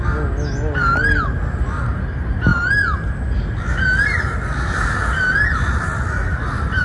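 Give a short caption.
Several crows cawing, each call rising and falling in pitch.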